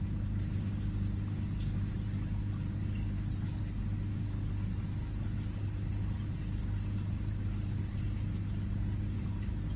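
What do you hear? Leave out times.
Aquarium filter pump running: a steady low hum, with water trickling faintly.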